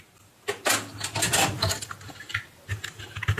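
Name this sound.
handling noise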